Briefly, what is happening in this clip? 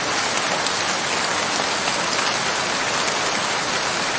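Steady rain falling, a dense even hiss of many drops that holds at the same level throughout.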